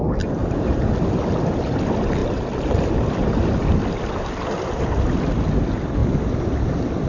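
Choppy sea water sloshing and lapping close around a deep-wading angler, with wind buffeting the microphone; a steady noise without letup.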